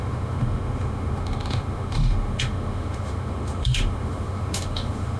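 A few faint, scattered clicks of computer input at a desk, two of them with a dull low thump, over a faint steady hum.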